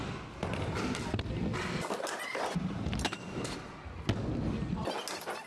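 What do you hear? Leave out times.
Scooter wheels rolling over wooden skatepark ramps, with several sharp clacks of the scooter hitting the ramp surface, echoing in a large indoor hall.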